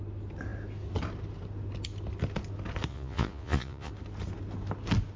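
Snap-off utility knife cutting into a cardboard parcel: a run of short, irregular scratches and crackles as the blade slits tape and cardboard.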